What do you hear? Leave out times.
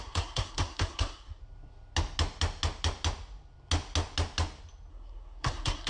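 Hammer tapping on a punch, metal on metal, to drive a new oil seal into a Mazdaspeed 6 transfer case in place of a seal driver. Short runs of quick light taps, several to a run.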